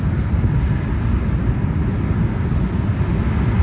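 Wind blowing on the microphone outdoors: a steady low rumble that flickers unevenly, with a faint hiss above it.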